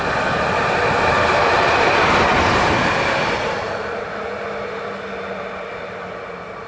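A train passing on the line. The rush of wheel and track noise builds to a peak about one and a half seconds in and then fades away, with a steady whine running underneath.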